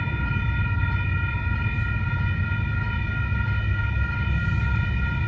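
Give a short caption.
Railroad grade-crossing warning bell ringing steadily as a set of sustained high tones, over a constant low rumble.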